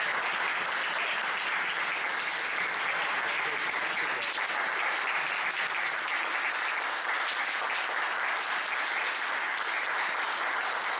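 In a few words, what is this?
audience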